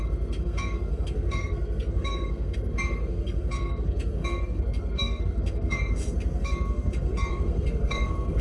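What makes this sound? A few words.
locomotive bell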